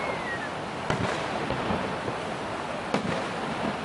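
Fireworks shells bursting overhead: sharp bangs right at the start and about a second in, a smaller pop soon after, and another loud bang a little after three seconds, over a steady rushing background.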